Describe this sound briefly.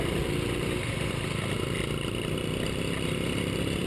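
Small trail motorbike engine running under way, heard from the bike itself, its note rising and falling as the throttle changes, over a steady rumble with a few short knocks.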